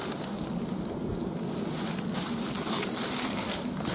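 Cloth rustling with light crinkling and small clicks as a rolled alpaca poncho is handled and settled across a man's back, with one sharper click about a second in.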